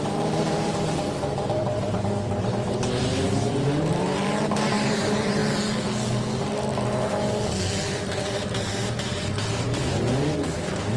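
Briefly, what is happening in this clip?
The engines of several small compact demolition-derby cars rev up and down over each other as the cars push and ram.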